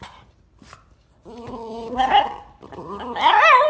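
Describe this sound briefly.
Long, drawn-out animal cries that waver up and down in pitch, several in a row.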